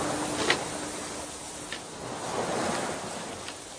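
A rushing, surf-like noise that fades out steadily, with a steady low hum that stops about two seconds in and a few faint clicks.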